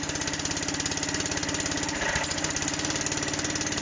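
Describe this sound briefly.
Small carbureted generator engine, fitted with a Thunderstorm tube, running steadily.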